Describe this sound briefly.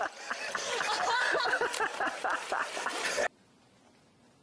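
Swimming-pool water splashing and sloshing.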